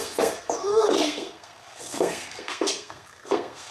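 Short indistinct voice sounds, a child's among them, with a few scattered knocks and rustles of people moving about a small room; it grows quieter about halfway through.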